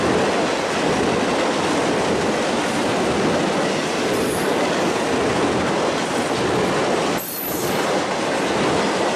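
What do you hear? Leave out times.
Intermodal freight train of containers and trailers passing close by: a steady loud rumble and rattle of wheels on the rails.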